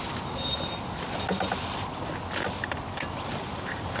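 Sharp clicks and knocks of gear being handled: a quick cluster of clicks about one and a half seconds in, then single clicks about a second apart.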